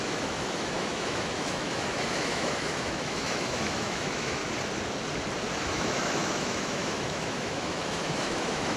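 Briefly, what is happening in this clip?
Ocean waves washing steadily, with wind on the microphone.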